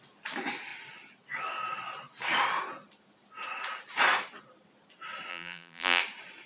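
A man breathing hard from the exertion of shadowboxing. A wheezy drawn-in breath is followed by a short, sharp exhale, about once a second.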